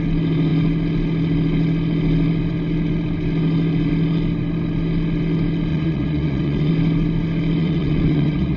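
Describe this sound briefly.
Large articulated four-wheel-drive tractor's diesel engine running steadily under load while pulling a plough through a field.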